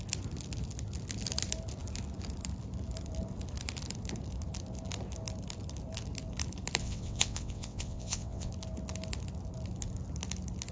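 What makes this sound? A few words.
wood fire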